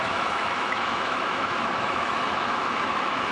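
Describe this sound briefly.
Freight train of open goods wagons rolling along the track.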